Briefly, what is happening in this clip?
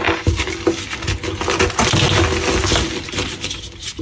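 Hands squeezing and crumbling loose gym chalk powder: an irregular soft crunching and rustling.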